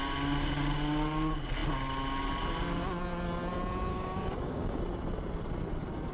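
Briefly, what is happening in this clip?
Racing kart engine heard on board, loud and steady, its pitch climbing in long rising sweeps and dropping back sharply several times as the kart accelerates and slows.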